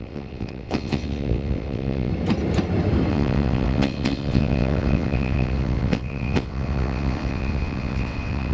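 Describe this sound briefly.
Siemens Desiro VT642 diesel multiple unit passing.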